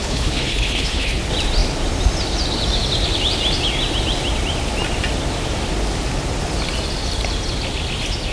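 Songbirds singing in a spruce forest: a run of rapid high notes falling in pitch in the middle, and another near the end, over a faint steady background. The sound fades out at the end.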